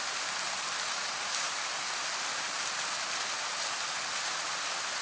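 Fountain jets splashing into a pool, a steady rushing hiss of falling water.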